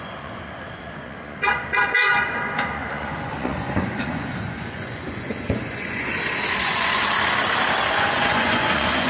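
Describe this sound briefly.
A 2021 Nova Bus LFS HEV hybrid-electric city bus passes close by, its drive running with a rising whine.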